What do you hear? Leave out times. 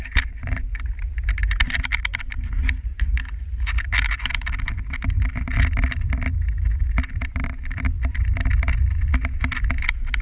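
Dog sled sliding fast over packed snow: a steady low rumble of the runners and wind on the microphone.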